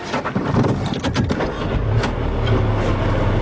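Key clicking into the ignition of an Infiniti Q30, then its Mercedes-sourced 2-litre turbocharged four-cylinder starting about half a second in and settling into a steady idle, heard from inside the cabin.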